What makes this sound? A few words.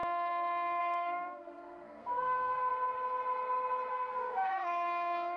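train horn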